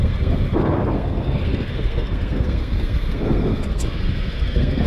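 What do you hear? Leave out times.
Steady low rumble of wind buffeting the microphone.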